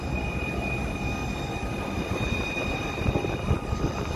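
Fire engine running at the scene: a steady low engine rumble with a constant high whine over it.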